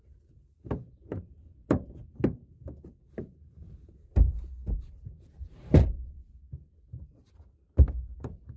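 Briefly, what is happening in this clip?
About ten sharp, irregularly spaced plastic knocks and clunks as trim pieces are pushed and fitted into holes in a car's rear parcel shelf.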